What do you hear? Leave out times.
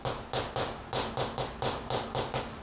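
Chalk writing on a chalkboard.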